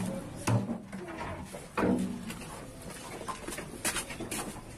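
A large plastic water-cooler jug (galon) being handled and hoisted: a sharp knock under a second in, a heavier thump about two seconds in, and a few lighter knocks near the end.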